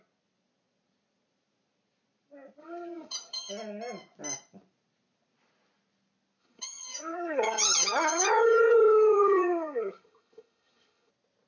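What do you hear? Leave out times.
Dog howling while chewing on a toy.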